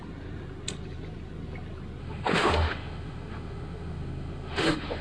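A sharp swish and splash in the water about two and a half seconds in, with a smaller splash near the end over a low steady background hum.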